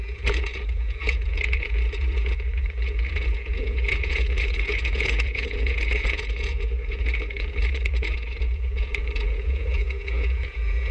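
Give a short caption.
John Deere 1026R sub-compact tractor running steadily under load while its front-loader snow pusher shoves and scrapes snow, with a steady high whine over the engine and scattered crunches and knocks of snow and ice against the pusher.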